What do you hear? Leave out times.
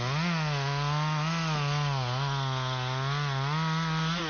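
Stihl two-stroke chainsaw revving to full throttle and cutting into walnut wood.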